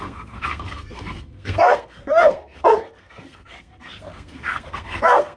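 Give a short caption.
Rottweiler giving a loud warning bark, only a first-level bluff threat and not an attack bark.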